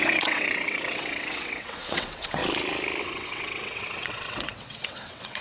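Handling noise on a small handheld camcorder as it is fumbled and grabbed: hands rubbing against the camera and microphone, with a sharp knock at the start and a few scattered clicks.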